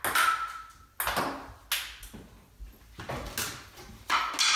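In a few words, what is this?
ping pong ball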